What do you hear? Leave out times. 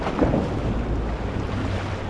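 Small sea waves lapping and washing over a rocky shore.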